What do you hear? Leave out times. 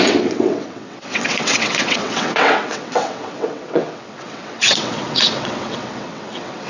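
Hand tools and metal parts at a motorcycle exhaust: irregular clinks, knocks, scraping and rubbing as the clamps, springs and silencer mounting are worked loose. The silencer is seized on its pipe.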